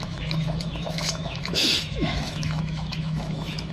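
Young macaques biting and chewing crisp apples: scattered small crunches and mouth clicks, with one louder, longer crunch-like sound about two seconds in. A faint steady low hum runs underneath.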